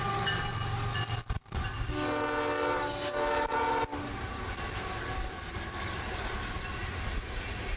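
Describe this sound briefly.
Union Pacific diesel locomotives rumbling past at the head of an empty coal train.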